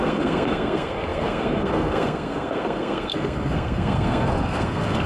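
Fat bike's wide tyres rolling through snow on a ride, with wind noise on the microphone and a single sharp click about two-thirds of the way through.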